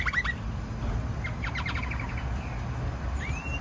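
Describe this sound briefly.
Domestic canaries singing: long phrases of fast trills and repeated rising chirps, broken by short pauses.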